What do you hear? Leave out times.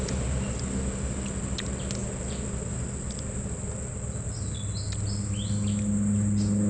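Steady high-pitched insect drone over a low rumble.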